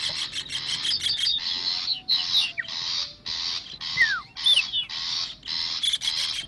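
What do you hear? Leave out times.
Bird-trapping lure recording of small songbirds' noisy alarm and distress calls: dense, rapid, harsh chattering from several birds at once, with occasional short whistled notes and high thin trills.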